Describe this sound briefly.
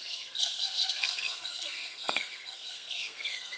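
A chorus of many small birds chirping and calling together, thick and continuous, the short high calls overlapping throughout.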